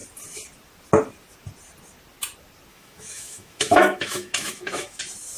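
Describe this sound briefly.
Spatula scraping cake batter out of a stainless steel mixing bowl.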